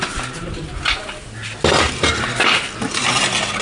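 Clay roof tiles clinking and clattering as they are lifted and shifted by hand, with two sharp knocks about two seconds in.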